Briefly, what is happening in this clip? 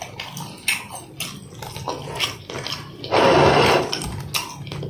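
Close-miked mouth sounds of a person chewing pork belly adobo and rice: wet chewing with many small clicks.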